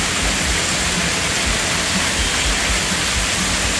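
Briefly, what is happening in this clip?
Heavy rain mixed with dime-sized hail pouring down, a steady rushing hiss.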